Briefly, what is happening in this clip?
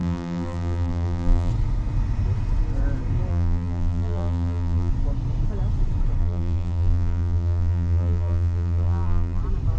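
Steady low rumble of a car driving on an unpaved gravel road, heard from inside the cabin.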